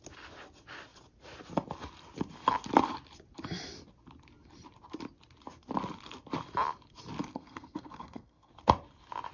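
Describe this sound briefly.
Screw-on section of a Zéfal hard-plastic tool bottle being twisted onto its threads by hand: a run of short, irregular plastic-on-plastic rasps and creaks.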